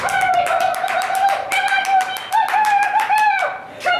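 Rapid hand clapping under a long, high-pitched coaxing call, which steps up in pitch partway through. It is a handler urging a harnessed dog to pull a weighted cart.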